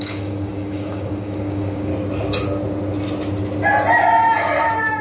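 A rooster crows once about four seconds in: one drawn-out call that falls slightly in pitch at the end. Before it come a few short scrapes of a knife peeling pumpkin skin.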